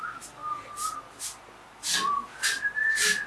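A man softly whistling a few held notes, the last one higher and longest, with faint short swishes of a broom between them.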